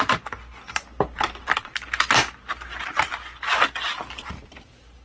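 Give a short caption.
Pre-cut cardstock being pushed and torn out of its template sheet: irregular paper tearing and crackling as the tabs give way.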